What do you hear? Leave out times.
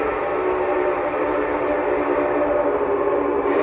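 Locomotive air horn sounding one long, steady chord of several notes.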